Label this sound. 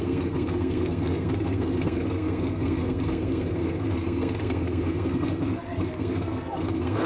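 car engine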